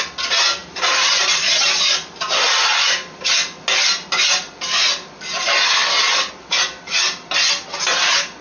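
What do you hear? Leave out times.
A flour-and-oil roux being stirred in an enameled cast-iron skillet.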